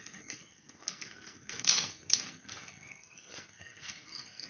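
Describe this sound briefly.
Dry sticks being snapped and broken by hand.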